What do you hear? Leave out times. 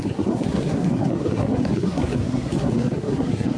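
Wind buffeting the microphone: a dense low rumble that rises and falls unevenly.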